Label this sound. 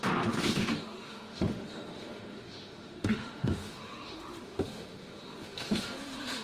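metal tray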